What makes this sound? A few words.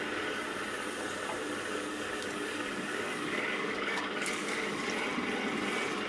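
potter's wheel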